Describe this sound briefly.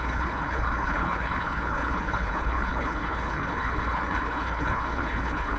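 Model railroad coal train running slowly: a steady hum and rolling of the hopper cars' wheels on the track, even and unbroken as the cars pass.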